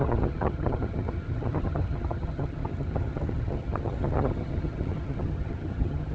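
Wind rushing and buffeting over the microphone of a Honda NC750X motorcycle riding at road speed, with a steady low rumble from the bike underneath.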